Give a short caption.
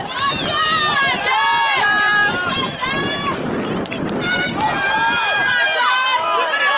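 Several spectators yelling and cheering on distance runners as they pass, high voices overlapping one another with no clear words.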